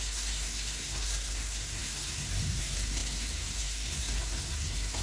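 Chopped onion and tomato sizzling steadily in hot oil in a pan as they sauté, with a few faint clicks.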